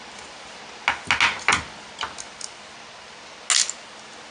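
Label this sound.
small parts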